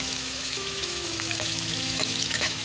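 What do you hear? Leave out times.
Sliced onions sizzling as they fry in hot oil in a nonstick wok, stirred with a metal spatula that scrapes and clicks against the pan.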